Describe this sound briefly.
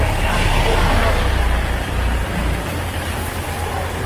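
Heavy rain falling steadily on a wet street.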